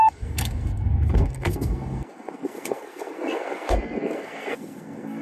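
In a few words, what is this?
car chime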